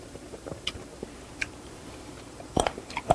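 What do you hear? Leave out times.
Close-miked chewing of heavily fermented skate (hongeo).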